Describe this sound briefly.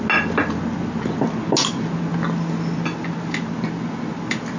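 Tabletop clinks and clicks as a small seasoning jar is handled and set down and a fork is used on a plate.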